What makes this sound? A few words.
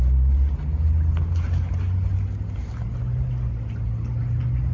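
engine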